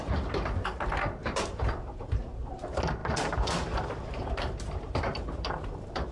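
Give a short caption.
Foosball table in play: irregular sharp clacks and knocks as the ball is struck by the men and hits the table walls, and the rods slide and bang in their bearings.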